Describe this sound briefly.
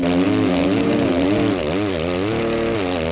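Motocross dirt bike engine revving hard and dropping back again and again as the rider accelerates, shifts and brakes, with wind rushing over the onboard camera.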